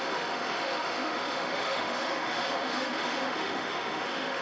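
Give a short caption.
Handheld gas torch burning with a steady hiss as its flame scorches the wood of a turned bowl.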